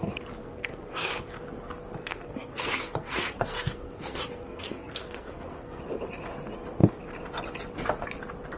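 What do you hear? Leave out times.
Close-miked eating sounds: a wooden spoon scraping and clinking on a ceramic plate, with chewing and slurping in quick, irregular strokes. A faint steady hum lies underneath.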